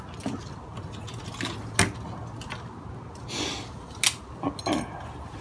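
Small tools and objects being handled on a workbench: two sharp clicks about two seconds apart, with short rustles and light metallic clinks in between.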